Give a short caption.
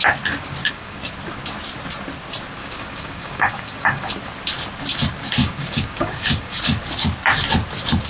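Stone pestle pounding and grinding whole spice seeds in a stone mortar: a steady run of dull thuds with the dry crackle of seeds being crushed, and a few sharper clicks of stone striking stone.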